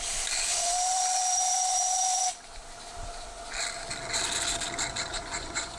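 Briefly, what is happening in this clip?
Steam whistle of a small gas-fired live-steam garden-railway locomotive.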